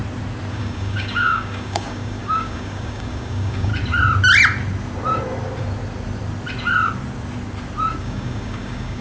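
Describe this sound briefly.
Cockatiel calling.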